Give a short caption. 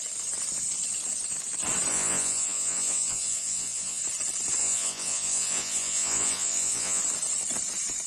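Sliced onions and panch phoron frying in hot oil in a wok.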